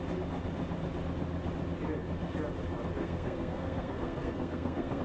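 Tokyu 8500 series electric train running between stations, heard from inside a motor car: a steady hum from the traction motors under the floor over continuous wheel and rail noise.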